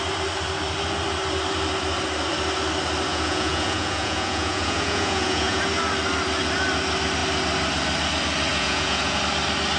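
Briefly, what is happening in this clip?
Heavy diesel trucks running in slow traffic, a steady low engine drone.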